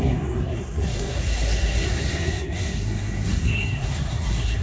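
Car on the move: a steady, loud low rumble of engine and road noise.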